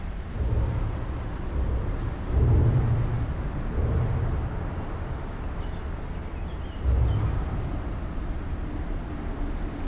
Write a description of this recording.
Underneath the Rhine bridge at Wesel. The sounds of cars crossing the bridge and resonating in the big metall architecture. Some birds chirping. First recorded without wind protection. soundmap d - social ambiences and topographic field recordings